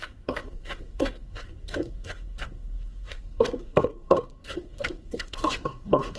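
Wooden pestle pounding shredded green papaya salad in a clay mortar: a steady run of knocks, about three a second, many with a short ring.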